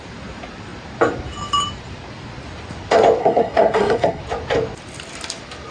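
Steel pry bar being worked against the log and the steel bed of a bandsaw mill, giving ringing metal clanks. There is a single clink about half a second in, then a quick run of loud clanks for about two seconds, and one more clank at the very end.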